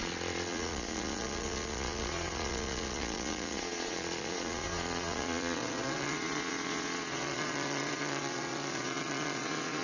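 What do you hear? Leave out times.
Small Saito four-stroke glow engine running on a test stand.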